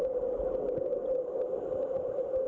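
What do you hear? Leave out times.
Muffled underwater sound picked up by a submerged camera.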